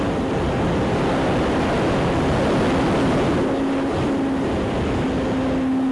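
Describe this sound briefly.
Loud, steady rush of wind over a camera mounted under the wing of a radio-controlled T-28 model airplane in flight, with the plane's motor droning underneath.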